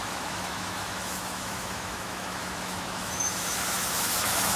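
Road traffic on wet pavement: a city bus idling with a steady low hum, and tyre hiss building near the end as a vehicle passes.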